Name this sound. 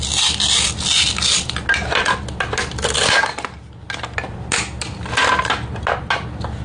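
velcro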